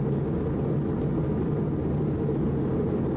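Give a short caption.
Steady cabin noise of an Airbus A220-300 in flight: the drone of its Pratt & Whitney geared turbofans and the rush of air, with a faint steady whine.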